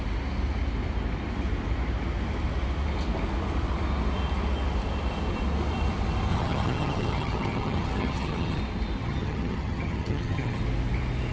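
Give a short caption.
Steady street-traffic rumble.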